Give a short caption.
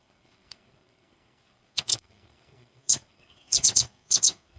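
Velvet-fronted nuthatch giving sharp, high chip calls.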